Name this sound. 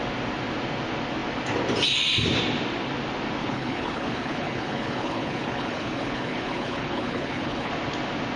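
tool release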